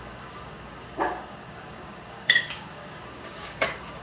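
A dog giving three short barks, the middle one the loudest.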